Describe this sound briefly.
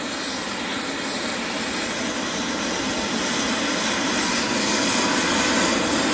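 GWR Castle-class 4-6-0 steam locomotive 7029 Clun Castle pulling away with a train: a steady hiss of steam that grows louder.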